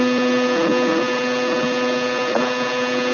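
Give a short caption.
Steady electrical hum with a buzz of evenly spaced overtones, unchanging, with a few faint brief sounds over it.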